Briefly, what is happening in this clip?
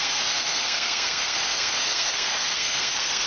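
Water spray hissing steadily against a screen-printing mesh, washing the unexposed emulsion out of the stencil.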